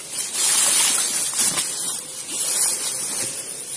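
Grass and dry stalks rustling as someone pushes through them by hand and foot, over a steady high-pitched insect chorus.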